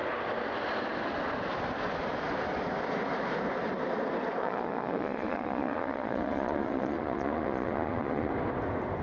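Jet noise from a formation of Red Arrows BAE Hawk jets and F-35 Lightning II fighters flying past together: a loud, steady rushing sound that carries on without a break.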